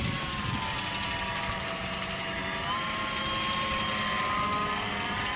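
Gyrocopter in flight overhead, its engine and propeller droning steadily; the pitch eases down slightly, then steps up about three seconds in.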